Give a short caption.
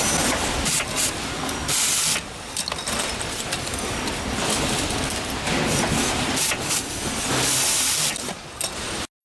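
Factory hinge assembly.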